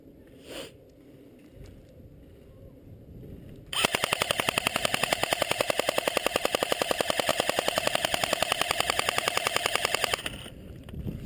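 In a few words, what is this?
airsoft gun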